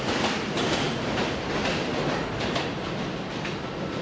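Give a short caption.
R160A-2 subway train pulling out of the station and running past close by: a loud, steady rumble of steel wheels on rail with clicks over the rail joints.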